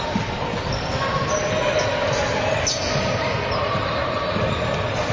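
Basketball game in a gym: a ball bouncing on the court and short high sneaker squeaks, over the steady chatter of spectators in the hall.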